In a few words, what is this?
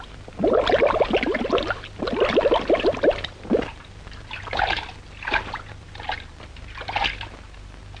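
water bubbles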